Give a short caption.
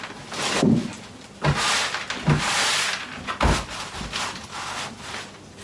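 A stiff broom sweeping rubble and dust across a concrete floor in irregular strokes, mixed with sharp knocks and scrapes of a shovel being handled.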